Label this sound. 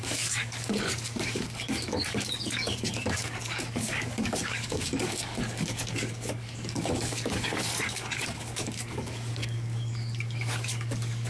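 dog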